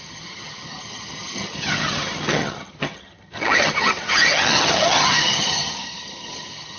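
Brushless electric motor and drivetrain of a Hobao Hyper ST Pro RC truck whining at speed as it drives across grass. It builds as the truck approaches, is loudest as it passes close about three and a half seconds in, then the whine falls in pitch and fades as it drives away.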